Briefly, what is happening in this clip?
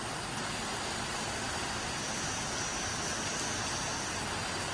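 Night insects trilling in one steady high note over otherwise quiet surroundings.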